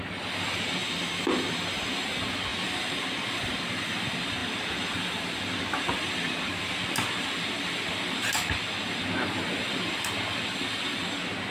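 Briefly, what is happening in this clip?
Cardboard smartphone box and its inner paper trays being handled.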